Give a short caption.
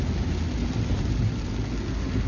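Steady engine and road rumble inside a moving vehicle on a wet road in heavy rain, with tyre spray and rain on the windscreen.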